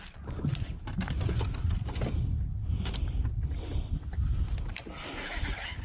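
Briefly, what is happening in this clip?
Wind buffeting the microphone, with sharp clicks and the whir of a baitcasting reel being cranked to bring in a hooked fish.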